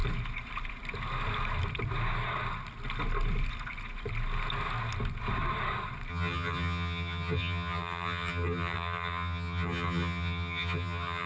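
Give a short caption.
Single scull being rowed at a low, steady rate of about 17 to 18 strokes a minute: water rushing along the hull, with sharp knocks from the oars and oarlocks recurring through the strokes.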